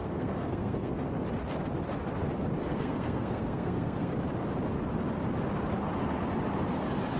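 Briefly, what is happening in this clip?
Airbus A320 airliner's jet engines on final approach: a steady rumble.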